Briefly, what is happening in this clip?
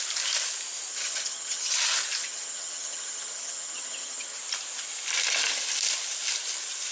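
A steady high-pitched insect chorus in woodland, with scattered crackles and snaps.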